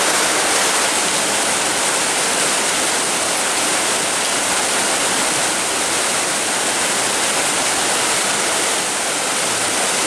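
Deep Creek's whitewater rushing steadily over boulders, a loud, even wash of mountain-stream water.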